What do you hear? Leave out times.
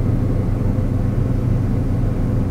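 Steady low hum of a 2015 Toyota Yaris running, heard inside its cabin.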